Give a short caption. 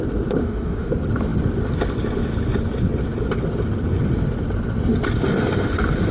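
Scattered dull knocks and clunks of scuba gear being handled as divers step off a small boat into the sea, over a steady low rumble.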